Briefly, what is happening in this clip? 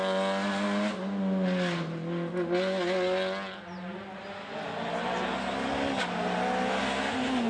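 Peugeot 206 rally cars driving hard past one after another, engines revving up and down as they brake and accelerate through the gears. The engine note breaks off abruptly several times as one car gives way to the next.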